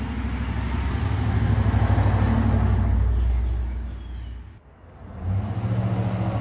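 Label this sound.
engine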